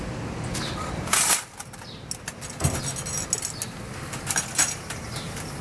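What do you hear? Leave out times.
Galvanized wire live-trap cages rattling and clinking as they are handled.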